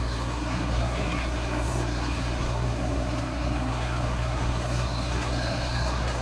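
Heavy vehicle's engine humming steadily with tyre and wind noise, heard inside the cab while cruising at motorway speed.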